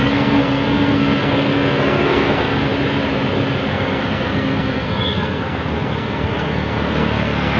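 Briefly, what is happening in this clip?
Coach bus and a car passing close by.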